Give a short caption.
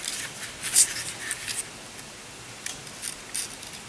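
Thin metal wires being twisted together by hand: faint, scattered scratching and small clicks.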